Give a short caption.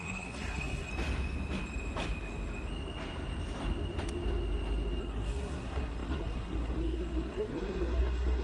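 New York City Subway train with R160-type cars pulling out of an elevated station.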